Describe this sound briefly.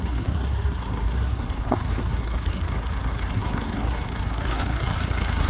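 Suzuki motorcycle engine running steadily at low speed on a rocky dirt track, with a few sharp knocks and rattles from the bike.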